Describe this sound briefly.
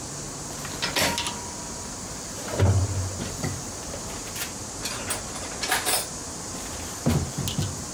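A handful of separate clicks and knocks of tools being handled on a steel workbench, ending in a sharp metallic click as a hex key is fitted into the top of a diesel injector clamped in a vise.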